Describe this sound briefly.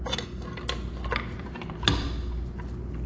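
Small metal clicks, taps and clinks from steel axle rods and wheels being handled and fitted to a pressed-steel toy truck chassis, with a few sharper clicks among them. A steady low hum runs underneath.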